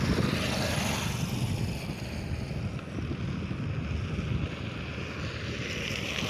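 Steady wind buffeting the microphone, a low rumbling noise with no clear engine note.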